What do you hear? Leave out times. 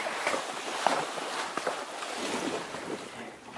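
Horses' hooves splashing and sloshing as they wade through a shallow stream, in irregular strokes over the rush of the water.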